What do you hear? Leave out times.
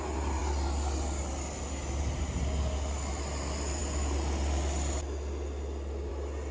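Steady jet aircraft noise on an airport apron: a rumbling roar with a high whine from the parked Boeing 737-500's turbines. The tone and level change abruptly several times.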